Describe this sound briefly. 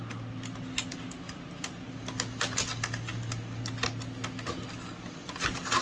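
Irregular light plastic clicks and ticks of a plastic twist tie being worked loose from an action figure's packaging, in small clusters. A faint steady hum runs underneath.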